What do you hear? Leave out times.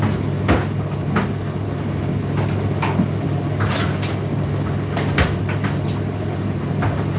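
Indesit IDC8T3 condenser tumble dryer running mid-cycle: a steady motor and fan hum with irregular clicks and knocks scattered through it.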